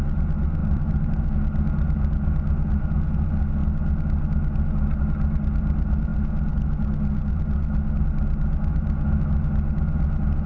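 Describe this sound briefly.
Fishing boat's engine idling steadily, a constant low hum that does not change.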